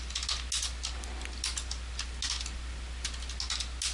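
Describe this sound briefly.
Computer keyboard keystrokes, irregular single presses and quick runs of keys, typing menu options into a terminal.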